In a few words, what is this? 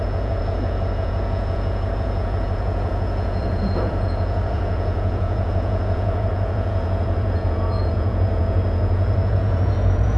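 train horn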